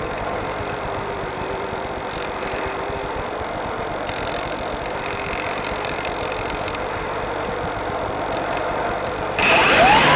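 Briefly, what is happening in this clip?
Onboard audio from an RC electric glider in flight: a steady rushing noise with a faint hum.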